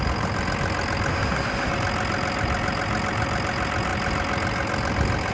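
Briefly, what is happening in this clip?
CAT Challenger CH45 tractor's diesel engine idling steadily, heard up close at the open engine compartment.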